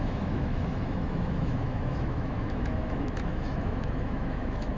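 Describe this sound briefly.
Steady low rumble of a car driving along a street, road and engine noise.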